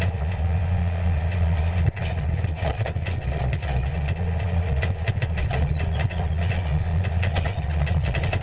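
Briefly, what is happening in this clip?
Bobcat skid-steer loader's diesel engine running steadily under load, heard from inside the cab, its pitch wavering a little as it works. Scattered knocks and clicks come through as the bucket pushes snow.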